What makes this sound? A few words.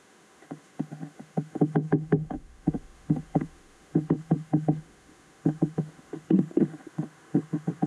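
bird pecking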